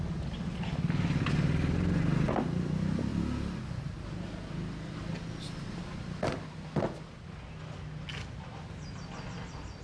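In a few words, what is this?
ambience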